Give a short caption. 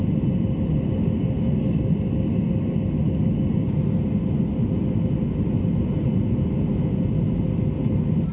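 Steady loud rush of jet engines and airflow inside the cabin of a flydubai Boeing 737 climbing after takeoff.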